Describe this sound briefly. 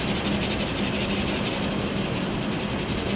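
HB graphite pencil lightly shading on sketch paper.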